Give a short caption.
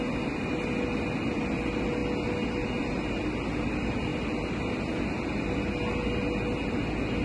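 Double-sided extrusion PE coating machine running: a steady, even machine rush with a constant mid-pitched tone and a fainter high whine.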